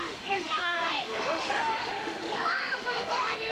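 A group of children talking and calling out over one another, many voices overlapping and no words standing clear.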